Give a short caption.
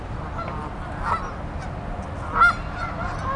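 A flock of Canada geese honking: many short calls overlapping throughout.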